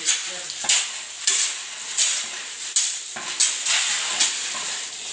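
Steel shovel scraping and chopping through a heap of damp concrete mix of sand, gravel and cement on the floor, in repeated gritty strokes, one to two a second, as the mix is turned by hand.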